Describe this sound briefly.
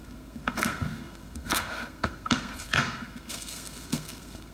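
Kitchen knife chopping carrots on a cutting board.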